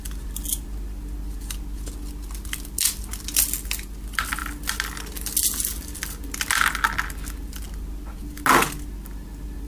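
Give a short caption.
A crisp Nutella-filled biscuit being broken apart by hand: scattered crackles and snaps of the brittle shell and crumbs.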